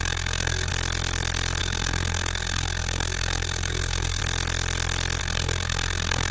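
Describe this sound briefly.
A steady, unchanging hum with hiss, level and pitch holding exactly the same throughout.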